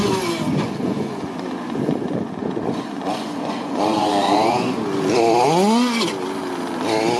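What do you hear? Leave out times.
Small two-stroke petrol engines of King Motor X2 1/5-scale RC trucks revving up and down repeatedly as the trucks are driven hard, often two engines at once.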